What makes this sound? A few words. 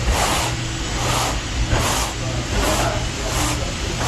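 hiss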